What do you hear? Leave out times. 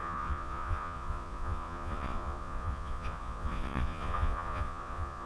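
Rad Rover e-bike's 750-watt hub motor whining steadily under power, over an uneven low rumble and thumps from the tyres on a bumpy dirt trail, with wind on the microphone.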